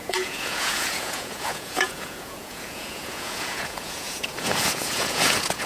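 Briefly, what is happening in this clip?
Beer poured from a can into an enamel mug, heard as short soft rushing spells.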